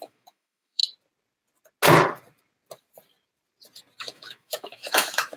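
Paper being handled as a greeting card and envelope are opened: sparse faint rustles and clicks that grow busier toward the end. About two seconds in there is one short, loud noise.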